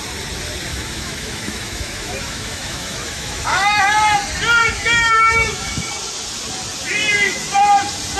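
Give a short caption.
Outdoor city ambience: a steady low rumble of traffic and wind, with faint distant voices.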